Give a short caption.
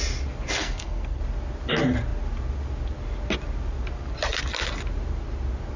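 Irregular sharp clicks and knocks, about seven of them.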